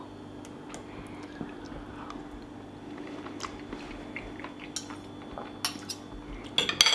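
Fork and knife clinking and scraping against a plate: a few light, scattered taps, then a quicker run of louder clinks and scrapes near the end.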